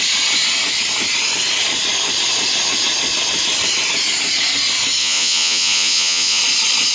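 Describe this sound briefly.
Small vertical single-cylinder steam engine running on steam from a wood-fired boiler on its first run, giving off a steady, loud hiss of steam.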